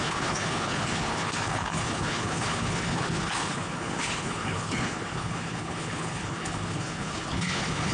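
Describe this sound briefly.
Steady hum of a silicone rubber compression moulding press.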